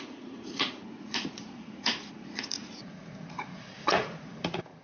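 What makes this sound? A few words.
ice shaver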